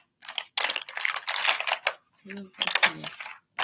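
Close-up handling noise: packaging and small items rustling, tapping and clinking right at the microphone in a string of short bursts.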